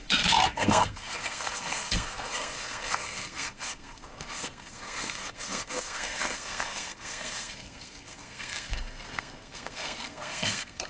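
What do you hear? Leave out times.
A soapy sponge scrubbing a stainless-steel cup and wooden chopsticks in a basin: continuous rubbing strokes.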